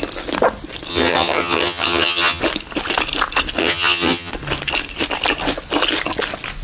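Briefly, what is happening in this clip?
A person biting and chewing crispy pan-fried dumplings, with the crunch of the fried wrapper.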